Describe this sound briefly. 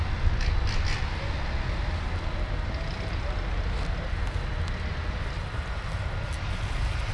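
Steady low rumbling outdoor noise, with a few light clicks and rustles as a tarpaulin and its tie-down ropes are handled on a truck.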